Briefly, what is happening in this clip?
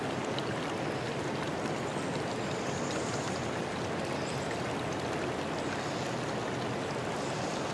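Water of a shallow stream flowing steadily.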